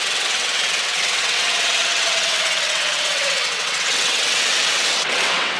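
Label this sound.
tractor engine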